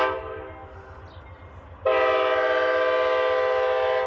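Locomotive air horn sounding a chord: a short blast, then a long steady blast starting about two seconds in.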